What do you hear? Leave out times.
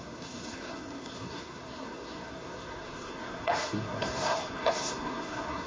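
A utensil scraping and knocking against a frying pan as eggplant miso stir-fry is pushed out onto a plate, with a faint hint of sizzling.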